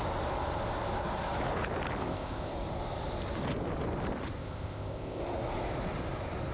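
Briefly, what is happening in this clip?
Downhill longboard wheels rolling fast on rough asphalt at over 20 mph, a steady hum, with wind rushing over the microphone.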